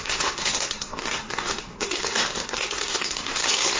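Plastic packaging bag crinkling as hands handle and begin to open it: a dense run of crackles with a short lull about two seconds in.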